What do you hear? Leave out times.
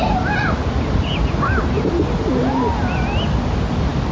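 Several birds calling at once: many short, rising and falling chirping notes overlapping one another, over a steady low background rumble.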